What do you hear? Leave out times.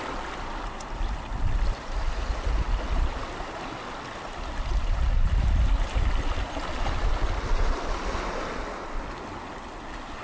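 Small stream running and trickling down a rocky channel, a steady rush of water.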